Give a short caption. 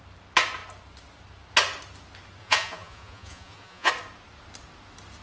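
Green soybean pods being picked off their stems by hand.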